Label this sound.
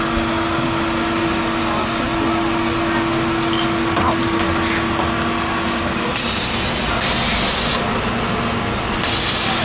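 spray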